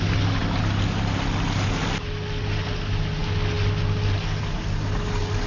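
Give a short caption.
Sailing catamaran under way in light wind: wind buffeting the microphone and water washing past the hulls, over a steady low hum.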